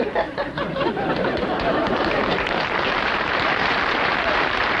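Studio audience laughing, then breaking into applause about two seconds in.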